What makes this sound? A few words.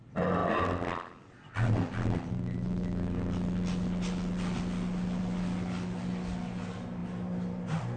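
dog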